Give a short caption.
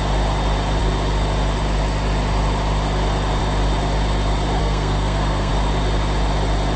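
Hot air rework station blowing hot air onto a phone's CPU chip: a steady rush of air with a low hum from its blower fan.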